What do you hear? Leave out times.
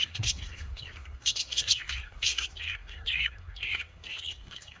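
Several budgerigars chirping and chattering in quick, overlapping calls with sharp squawks mixed in, with no break. A low hum runs underneath.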